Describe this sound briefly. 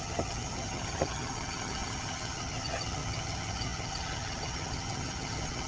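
An engine idling steadily.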